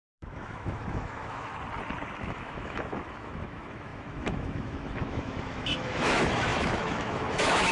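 Wind rushing over a cyclist's camera microphone at speed, starting after a brief silence. Near the end come two louder surges of noise and sharp clatter as the bicycle crashes and tumbles on the road.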